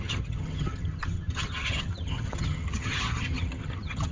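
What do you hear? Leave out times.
Croaker heads and guts being tipped from a plastic bucket into a crab trap's wire bait cage: scattered wet slaps and small clicks.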